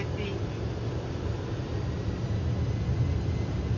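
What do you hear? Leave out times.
Steady engine drone and cabin noise inside a military transport aircraft.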